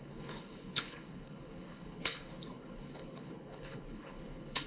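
A metal spoon clinking against a glass salad bowl as the bowl is handled: three short, sharp clinks, about a second in, a little past two seconds, and near the end, over a faint low hum.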